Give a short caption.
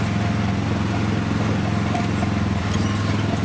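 Small engine of a drivable theme-park ride car running steadily as it is driven along, a constant low hum.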